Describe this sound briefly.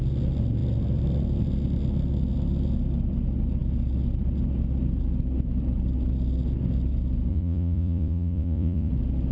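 Rally car's engine idling steadily, heard from inside the cabin as an even low hum.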